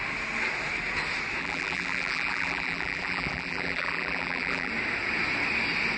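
New York City subway train pulling into the station and running past along the platform: a steady, loud rushing noise, with a single sharp click about four seconds in.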